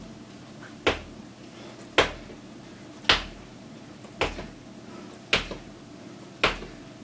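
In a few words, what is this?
body slap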